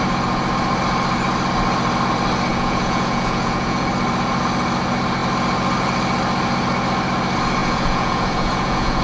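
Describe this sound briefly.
An engine idling steadily.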